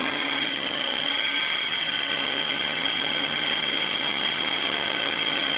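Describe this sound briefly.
Align T-Rex 800 RC helicopter in flight, heard up close from on board: a loud, steady high whine from its drive and rotor, with brief dips and wobbles in pitch as it manoeuvres.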